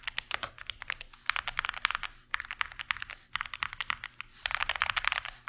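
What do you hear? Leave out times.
Akko MOD007B PC gasket-mounted, foam-filled keyboard with factory-lubed cream yellow magnetic switches being typed on steadily: a fast, continuous run of keystrokes with a few brief pauses.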